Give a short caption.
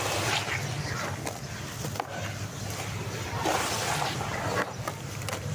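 Wet sand-and-cement clumps being squeezed and crumbled by hand in a basin of water, with gritty crunching and watery squelching that swells as the handfuls are pressed.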